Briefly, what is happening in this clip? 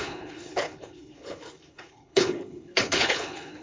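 Metal baking pans clanking against each other and against the oven's wire rack as they are slid into a countertop electric oven. Several sharp clanks, each ringing briefly.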